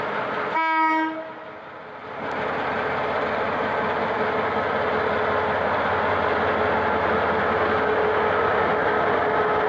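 GM G22W diesel-electric locomotive sounds one short horn blast about half a second in, then its diesel engine and the train's wheels on the rails grow steadily louder as it pulls the passenger train out past the platform.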